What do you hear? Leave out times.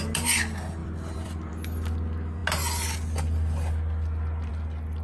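Metal ladle stirring beans and spinach in a stainless steel pot, scraping and knocking against the pot's side and rim in a few sharp clinks.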